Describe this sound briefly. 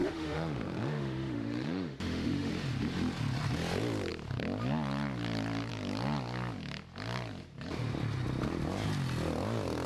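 Enduro dirt bike engines revving hard, their pitch climbing and dropping again and again as the bikes accelerate, shift and back off.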